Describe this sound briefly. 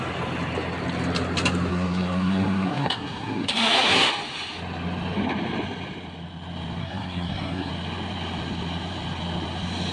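Heavy diesel engines of a JCB wheel loader and a loaded dump truck running and working, the engine note shifting as the loader moves.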